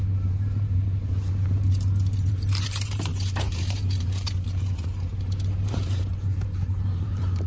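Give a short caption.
Steady low drone of a car driving, heard inside the cabin.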